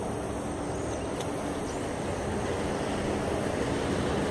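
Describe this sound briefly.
A steady engine-like hum under a noisy rush, slowly growing louder.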